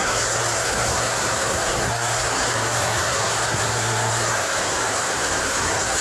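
Shallow river flowing: a steady, even rush of water, with a low steady hum underneath that stops about five and a half seconds in.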